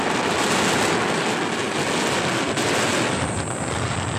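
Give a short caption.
Loud, steady wind noise buffeting the phone's microphone while riding along a road on an open vehicle.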